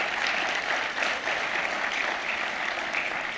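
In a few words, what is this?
crowd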